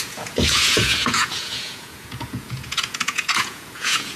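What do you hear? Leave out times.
Craft scissors snipping through thin card in several short cuts, with the card stock rustling as it is handled and turned.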